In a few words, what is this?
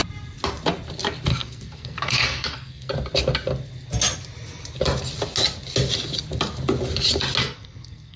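food processor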